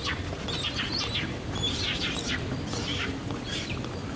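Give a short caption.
Baby macaque crying.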